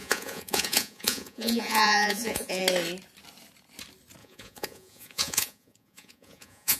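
Handling noise: scattered sharp clicks and rustling, as hands move a camera and plastic things about. A voice speaks briefly about two seconds in.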